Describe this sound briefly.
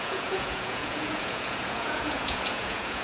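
Steady hiss of falling rain.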